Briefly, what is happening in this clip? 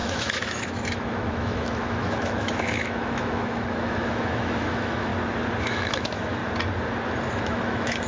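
Scattered metal clinks and clanks of aluminium cam-lock hose couplings being handled and locked onto an underground fuel tank's fill connector, over the steady drone of an idling diesel truck engine.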